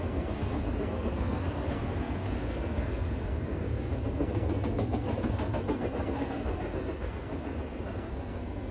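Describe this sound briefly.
Freight train cars rolling past, the wheels clicking steadily over the rail joints with a continuous low rumble.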